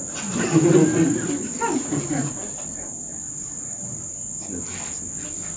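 A steady high-pitched trill or whine runs on without a break. Faint, muffled speech sounds under it in the first half.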